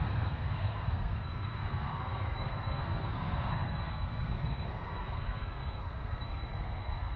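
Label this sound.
jet airliner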